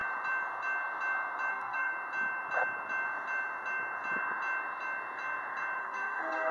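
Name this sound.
crossing bell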